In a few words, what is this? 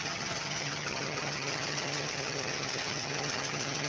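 tractor engine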